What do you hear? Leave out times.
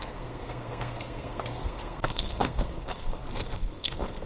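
Close-miked mouth sounds of someone eating boiled dumplings: chewing and wet lip smacks.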